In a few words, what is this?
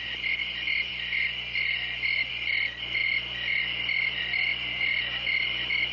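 crickets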